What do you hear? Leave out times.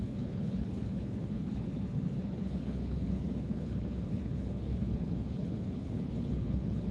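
Steady cabin noise of a jet airliner in flight: a low, even rushing drone with a faint steady hum above it.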